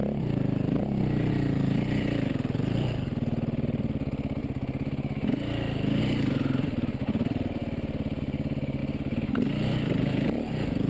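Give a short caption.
KTM EXC enduro motorcycle engine pulling the bike along a trail, revs rising and falling again and again as the throttle is opened and closed.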